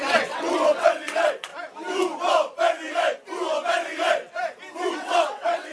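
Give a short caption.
A group of football players chanting and shouting together in rhythm in a celebration huddle.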